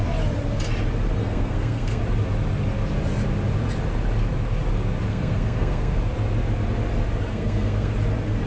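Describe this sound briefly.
New Holland RG140B motor grader's diesel engine running steadily.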